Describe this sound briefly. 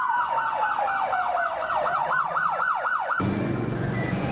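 Several police car sirens wailing at once, their slow rising and falling sweeps overlapping.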